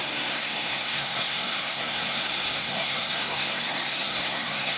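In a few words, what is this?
steam locomotive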